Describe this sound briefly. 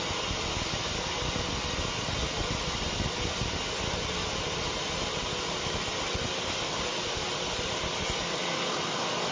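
Band sawmill running, its blade cutting lengthwise through a teak log: a steady, loud noise of motor and blade in the wood.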